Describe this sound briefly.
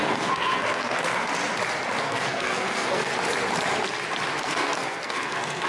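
Audience applauding steadily.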